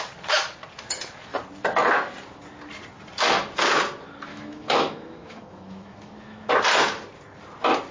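Cordless drill run in repeated short bursts, its bit grinding against steel to ream out a tapered hole in the winch carrier that is too tight for the shackle.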